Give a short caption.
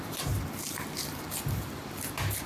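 Butcher's knife cutting through a large piece of raw beef on a wooden board: scattered soft clicks, scrapes and taps of the blade against meat and board over a steady low background hum.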